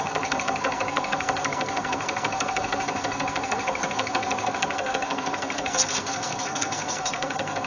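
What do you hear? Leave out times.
Josef Falk 143/2 live-steam toy engine running, its horizontal cylinder and flywheel chuffing in a rapid, even patter.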